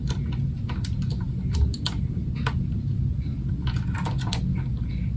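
Irregular light plastic clicks and taps as a ring light is screwed by hand onto a tripod's mounting head, over a low steady hum.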